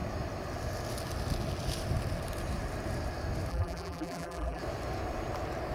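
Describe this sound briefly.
Steady outdoor background noise: a low rumble under a faint hiss, with a thin steady tone and a few faint ticks.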